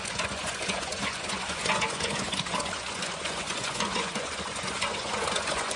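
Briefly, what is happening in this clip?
A dense mass of live fish thrashing in shallow water inside a gathered net: a continuous splashing and spattering made of many small, quick splashes.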